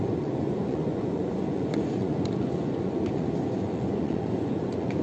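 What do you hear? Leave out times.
Steady supermarket background hum from chiller cabinets and air handling.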